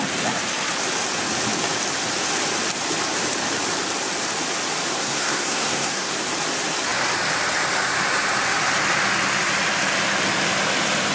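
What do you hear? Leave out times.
Heavy rain pouring steadily onto a flooded road.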